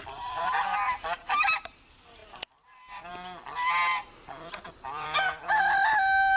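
Domestic geese honking on a pond in several bursts of calls. Near the end a single long, steady tone holds for about a second and a half.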